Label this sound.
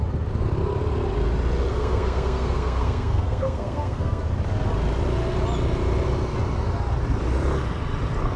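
scooter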